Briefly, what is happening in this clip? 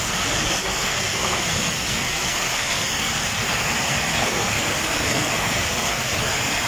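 Steady rain falling on a wet paved courtyard floor, a continuous even hiss of drops.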